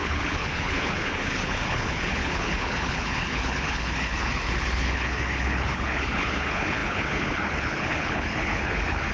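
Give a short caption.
Steady, loud traffic noise of heavy trucks and cars passing close by on a busy city road.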